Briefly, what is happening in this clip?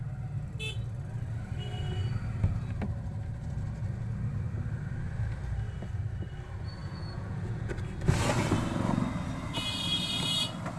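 Steady low background rumble that grows louder.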